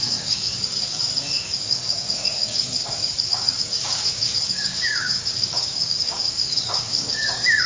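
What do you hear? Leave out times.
A steady, high-pitched insect trill, faint and unbroken.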